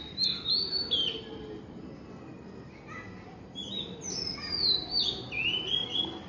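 Oriental magpie-robin singing: clear whistled notes and slurred glides, in one phrase at the start and a second, longer phrase from about three and a half seconds in.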